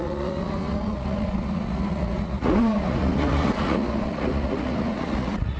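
Benelli 600i's inline-four engine under way, its pitch rising as it revs through a gear, then holding steady. About two and a half seconds in it gets louder and the pitch wavers up and down with the throttle.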